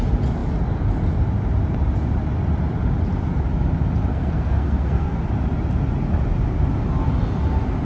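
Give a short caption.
Steady city road-traffic noise: a bus and cars running at an intersection, a continuous low rumble of engines and tyres.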